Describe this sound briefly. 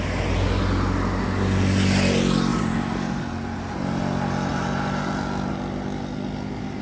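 Several cars passing one after another along a road, each engine and tyre noise rising and fading away.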